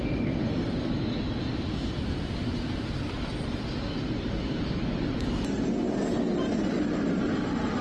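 Steady low rumble of the Big Apple Coaster's train running on its steel track, swelling slightly about six seconds in.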